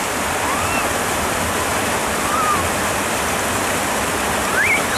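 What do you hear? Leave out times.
Steady rush of flowing water, with short high chirping calls scattered through it, about a dozen, some rising and some falling in pitch.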